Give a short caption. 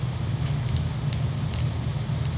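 Foil wrapper of a Pokémon booster pack crinkling and being torn open: scattered crackles.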